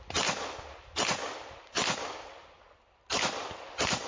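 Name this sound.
pistol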